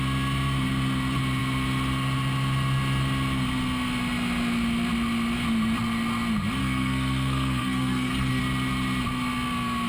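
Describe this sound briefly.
Honda NC30 (VFR400R) race bike's V4 engine running hard on track.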